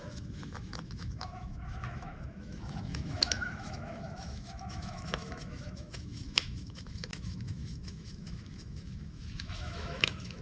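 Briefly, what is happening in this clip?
Small clicks, scrapes and rustles of carburetor parts being handled as the main jet is fitted, over a steady low hum.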